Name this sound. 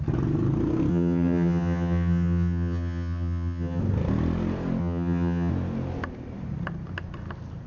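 vehicle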